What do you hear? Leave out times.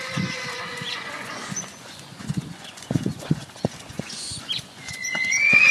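Hoofbeats of a ridden horse on the sand footing of an arena.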